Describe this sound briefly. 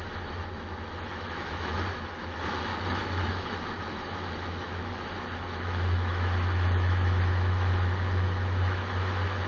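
Vehicle driving on the road, heard from an onboard camera.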